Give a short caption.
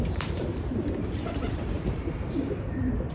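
Syrian domestic pigeons cooing softly around the flock.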